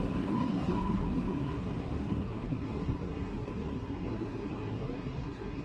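Passenger train running, a loud steady rumble of the wheels and carriages on the track.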